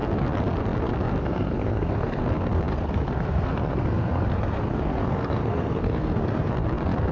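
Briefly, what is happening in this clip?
Steady rush of airflow and propeller noise picked up by a camera riding on an E-flite UMX Air Tractor RC model plane in flight, with a thin, steady high whine over it.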